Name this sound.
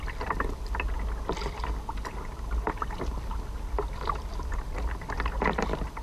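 kayak paddling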